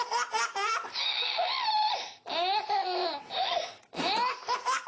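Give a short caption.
A baby laughing hard: runs of quick, high-pitched laughs and drawn-out squeals, broken by brief pauses.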